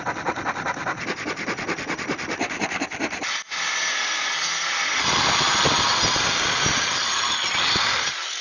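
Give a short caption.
Handsaw cutting by hand through a hardwood plank, in several stretches of rapid back-and-forth strokes with breaks between them.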